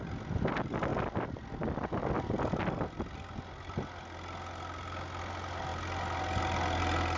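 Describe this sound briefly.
Vintage cable-controlled crawler bulldozer working: its engine runs steadily while the steel tracks and blade gear clank and knock.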